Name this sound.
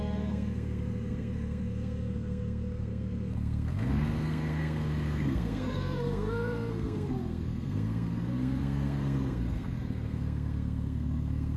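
snowmobile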